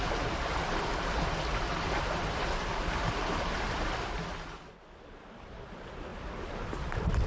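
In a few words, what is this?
river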